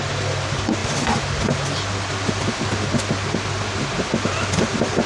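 Light clicks and taps from hands working glued rubber sandal-sole pieces and a plastic glue bottle on a workbench: a few sharper taps about a second in, then a run of small ticks, over a low steady hum.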